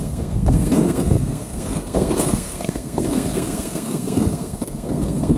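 Gnu Headspace snowboard edge scraping and sliding through soft snow while turning, the noise swelling and easing with each turn, mixed with wind buffeting the camera microphone.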